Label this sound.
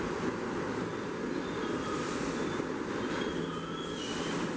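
subway train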